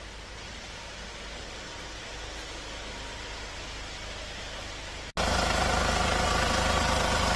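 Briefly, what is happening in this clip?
Hyundai Starex ambulance engine idling steadily.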